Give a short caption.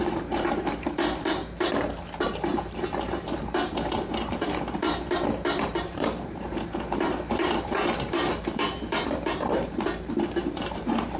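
Red-nose pit bull chewing and crunching raw whole fish from a stainless steel bowl, an irregular run of rapid wet clicks and crunches. Metal clinks come from the bowl and the dog's chain collar knocking together.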